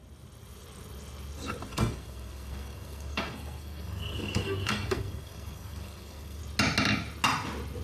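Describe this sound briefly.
Metal knocks and clinks of a steel ladle against an aluminium pressure cooker: a few single knocks.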